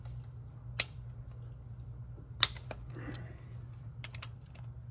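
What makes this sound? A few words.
ratchet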